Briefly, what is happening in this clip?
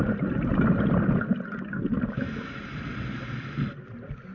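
Scuba diver breathing through a regulator underwater: a short hiss on each inhale.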